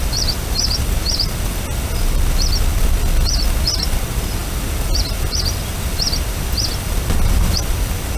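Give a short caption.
A small songbird giving a long series of short, high notes, some single and some in quick runs of two or three.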